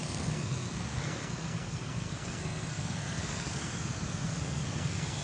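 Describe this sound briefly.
Steady road traffic, mostly motorcycles and a few cars, on a flyover: continuous engine and tyre noise, with single vehicles passing by now and then.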